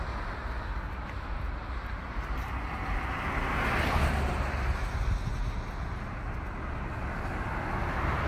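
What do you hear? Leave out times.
Outdoor road traffic noise: a steady low rumble.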